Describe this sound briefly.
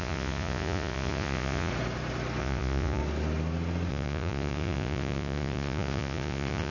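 Fendt Favorit 512 C tractor's six-cylinder diesel engine working hard while ploughing.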